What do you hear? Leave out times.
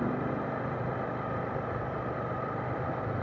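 KTM Duke 890 GP's parallel-twin engine running at riding speed, with wind noise over the microphone.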